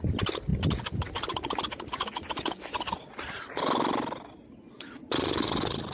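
A man imitating a trotting horse: a quick, even run of clip-clop clicks for about three and a half seconds, then two breathy horse-like blows, the second about five and a half seconds in.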